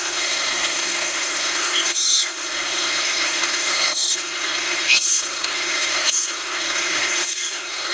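Table saw with a 7/8-inch dado stack running at speed, cutting box-joint notches in pine boards. It holds a steady hum, with a few brief sharper moments, and cuts off near the end.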